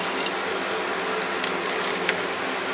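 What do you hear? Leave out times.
Garage fan running steadily.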